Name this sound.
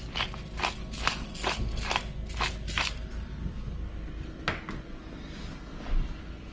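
pepper grinder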